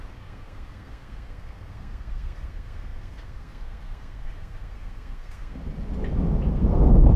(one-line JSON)
{"title": "Park De Horst Den Haag, Nederland - Thunderstorms at night", "date": "2020-06-12 01:41:00", "description": "Recorded with a Philips Voice Tracker VT7500\nTotlal lenght has been shortened to just under 3 minutes.", "latitude": "52.09", "longitude": "4.36", "altitude": "2", "timezone": "Europe/Amsterdam"}